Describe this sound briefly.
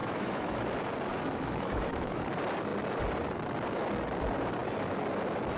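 Loud, steady wind noise buffeting the microphone, with uneven low rumbles, over the rush of a motorboat running across open water.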